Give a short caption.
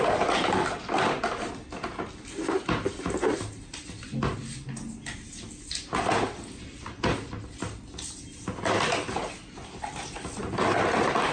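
Baby bottle being washed and handled, giving irregular clinks, knocks and rubbing sounds, mixed with scattered short squeaks from a baby monkey.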